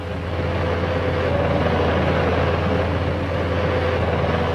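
Engine of a tracked armoured vehicle fitted with a dozer blade, running hard as it pushes through earth: a steady low hum under a broad noisy spread, building over the first second and easing slightly near the end.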